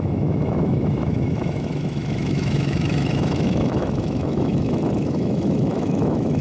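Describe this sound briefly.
Engine of a Sealegs amphibious RIB running steadily as the boat drives on its wheels out of the water and up the slipway.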